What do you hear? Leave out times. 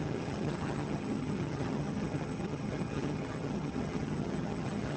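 Hawk Sky RC plane's electric motor and propeller in flight, heard from its onboard camera: a steady whine under heavy wind noise.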